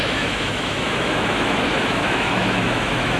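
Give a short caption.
Loud, steady rushing noise from a large oil tank fire being fought.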